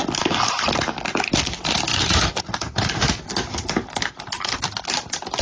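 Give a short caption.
Trading-card packaging being handled and torn open: a few faint clicks of cards set down.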